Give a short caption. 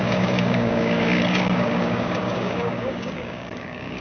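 An engine running steadily with a constant hum.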